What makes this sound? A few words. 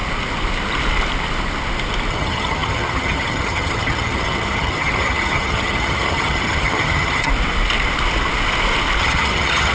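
river rapid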